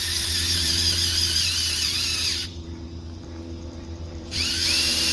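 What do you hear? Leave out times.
Handheld power drill turning an auger bit down into hard, dry dirt, its motor whine wavering in pitch as it labours in the tough ground.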